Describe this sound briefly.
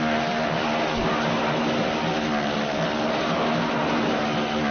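Motorcycle and small car engines running hard as they circle the wall of a well-of-death drum, a steady loud drone whose pitch wavers slightly.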